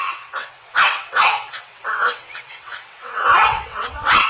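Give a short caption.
Cocker spaniel barking again and again in short, sharp barks at uneven intervals: demand barking for a Yakult bottle held just out of its reach.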